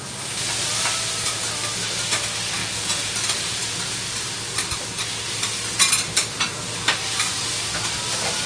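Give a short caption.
Noodle pancakes sizzling on a steel teppan griddle.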